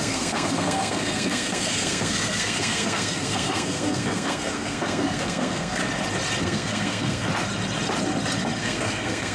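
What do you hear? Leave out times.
Steam train of passenger carriages rolling past close by, its wheels clicking over the rail joints.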